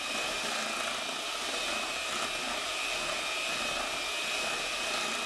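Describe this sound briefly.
Electric hand mixer running steadily at speed, a constant motor whine as its beaters whip cheesecake filling in a stainless steel bowl.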